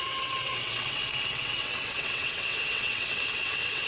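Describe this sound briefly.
Electric drive motor of an e-rickshaw running loud and steady, a harsh hum with a continuous high-pitched whine. The noise comes from the motor itself, whose bearings are worn out.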